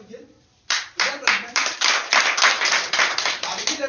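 A group of people clapping, starting sharply about a second in and carrying on as a quick, uneven run of claps.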